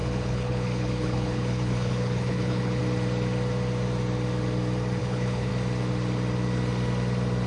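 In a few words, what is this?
skid steer engine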